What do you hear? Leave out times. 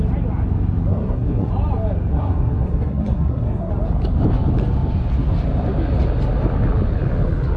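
Fishing boat's engine running steadily with a low hum, with scattered clicks and knocks of fishing tackle and deck handling over it.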